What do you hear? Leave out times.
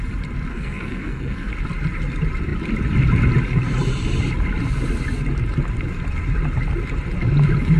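Muffled underwater noise picked up by a camera in a housing: a steady low rumble of water.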